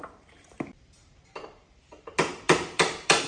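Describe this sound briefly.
Rusty steel motorcycle parts being taken off and set down, with a string of metal clanks and knocks and tools working on the frame.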